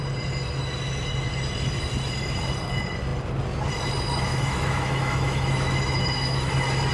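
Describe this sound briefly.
DD200 diesel-electric locomotive approaching with the KiYa E193 East i-D inspection train in tow: a steady low engine drone that grows louder as it nears, with high steady whining tones and wheel noise on the curve over it.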